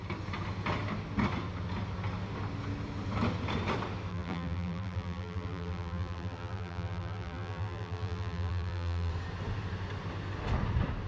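Diesel engines of a log loader and a loaded log truck running steadily, with a few sharp knocks as logs are set onto the load.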